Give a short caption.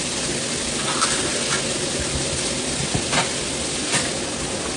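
Knife chopping a red bell pepper on a wooden cutting board.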